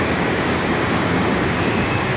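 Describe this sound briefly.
Steady rushing noise of rain and wind over an open stadium, with wind buffeting the microphone in low gusts.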